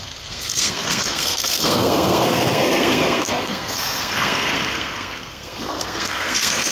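Sea wave washing on the beach, swelling about one and a half seconds in and fading away over the next few seconds. A few sharp clicks come near the end.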